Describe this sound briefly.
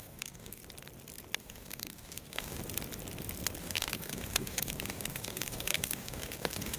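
A bonfire of pruned grapevine cuttings crackling and popping over a steady hiss, with many sharp snaps.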